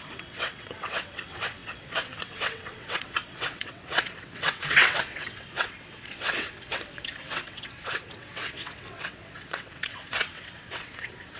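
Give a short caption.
A person eating rice and curry by hand, chewing with many short, irregular crunching and biting sounds.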